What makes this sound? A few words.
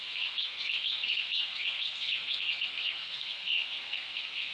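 bird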